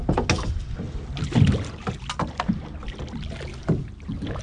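Water splashing beside a small boat as a hooked mangrove snapper thrashes at the surface and is scooped up in a landing net, with a run of short, sharp splashes and knocks over a steady wash of water.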